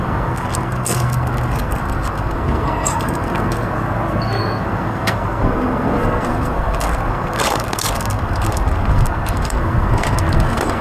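Scattered clicks and knocks of a Mack Granite truck's tilt hood being unlatched and swung open, then the cab door being opened, over a steady low rumble. The sharpest knocks come in the second half.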